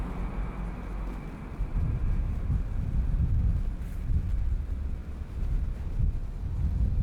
Yangmei City, Taoyuan County - Train traveling through
Train traveling through, Sony PCM D50 + Soundman OKM II